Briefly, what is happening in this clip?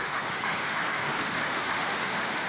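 Audience applauding.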